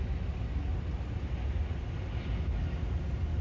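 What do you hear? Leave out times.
Jet airliner engines at takeoff power.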